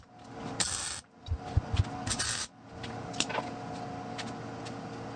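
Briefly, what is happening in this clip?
Steel fabrication work: about a dozen short bursts of hissing noise from metalworking tools on bare steel, with a few low knocks of handled steel and a steady background hum.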